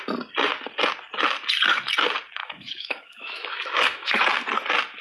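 Shaved ice coated in matcha powder being crunched between the teeth in quick chewing strokes, about two to three a second, close on a lapel mic, with a short lull about two and a half seconds in.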